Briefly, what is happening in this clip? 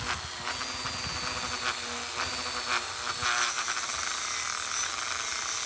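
Handheld rotary tool running steadily with a high whine, its small bit working a white copper ring.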